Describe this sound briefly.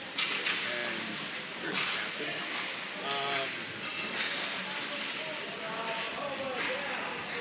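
The sound of a youth ice hockey game in a rink: many indistinct voices of players and spectators talking and calling out at once. Sharp clacks of sticks and puck come through at irregular moments.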